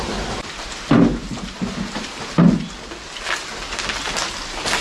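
Two dull wooden knocks about a second and a half apart as a wooden beehive box is handled and set down, followed by a few faint light taps.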